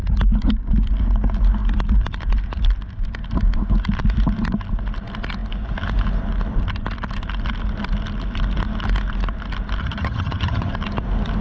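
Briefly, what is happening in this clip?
Strong wind buffeting an action camera's microphone.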